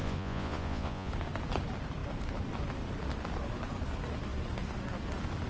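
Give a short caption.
Steady rain falling on a wet street, with scattered sharp ticks of individual drops.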